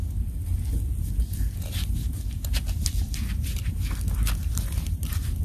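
Handling noise from gloved hands working a leather hatchet sheath onto a Husqvarna hatchet head: soft rustles and irregular small clicks over a steady low rumble.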